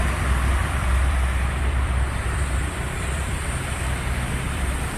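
Steady outdoor background rumble and hiss: wind buffeting the microphone and the low drone of distant road traffic, with no distinct events.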